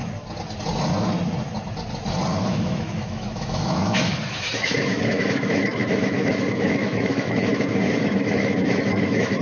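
Supercharged engine of a 1970 Camaro pro street car running at low speed with a rough rumble. About four seconds in the sound changes abruptly to a steadier hum with a held high tone.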